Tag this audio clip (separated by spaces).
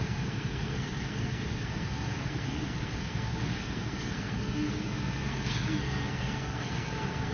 laguna ambience air-conditioning venice drone boat machinery noise field-recording birds night city